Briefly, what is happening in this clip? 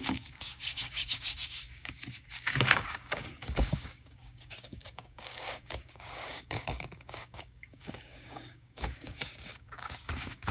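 Sheets of paper being rubbed and handled by hand: a run of irregular scratchy rustles and short strokes.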